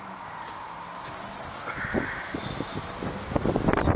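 Outdoor background noise that grows louder, with a brief higher tone about halfway, and wind starting to buffet the microphone in gusts near the end.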